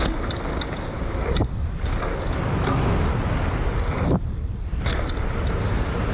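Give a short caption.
Mountain bike ridden fast down a dirt jump line: a steady rush of wind and tyre noise with frequent rattles and clicks from the bike.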